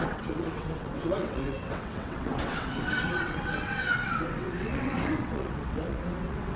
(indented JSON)
{
  "title": "Lithuania, in soviet cars museum",
  "date": "2019-10-26 10:40:00",
  "description": "there's old soviet cars museum near Moletai in Lithuania. the cars from it were used in \"Chernobyl\" series.",
  "latitude": "55.12",
  "longitude": "25.33",
  "altitude": "197",
  "timezone": "Europe/Vilnius"
}